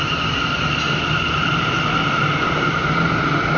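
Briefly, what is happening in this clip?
An NYC subway R179 train standing at the platform with a steady low hum.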